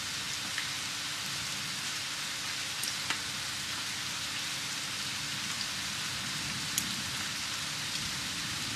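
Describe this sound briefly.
Steady rain hiss with scattered sharp drop ticks.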